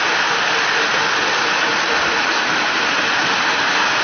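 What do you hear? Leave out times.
Several Lionel O-gauge electric model trains running together on three-rail track: a steady rattle of metal wheels on the rails mixed with the whir of their motors.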